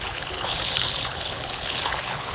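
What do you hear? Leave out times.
Water splashing and trickling as lettuce leaves and potatoes are washed, with louder splashes now and then.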